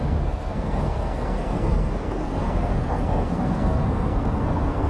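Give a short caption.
Street traffic, with vehicle engines and tyres running past in a steady mix. A deep engine hum stays under it throughout.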